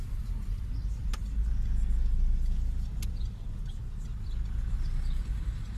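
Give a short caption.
A car driving, heard from inside the cabin.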